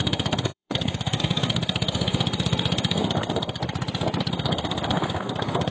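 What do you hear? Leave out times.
Small boat's engine running steadily while the boat moves across open sea, with water rushing along the hull.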